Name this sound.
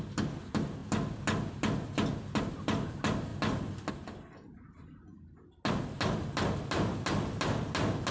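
hand tool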